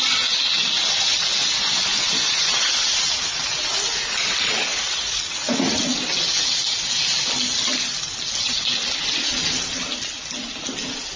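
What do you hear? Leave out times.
Cutlets deep-frying in hot oil.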